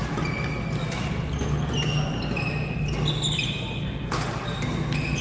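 Badminton rally: a loud, sharp crack of a racket striking the shuttlecock about four seconds in, amid short high squeaks of court shoes on the floor. A steady low hum runs underneath.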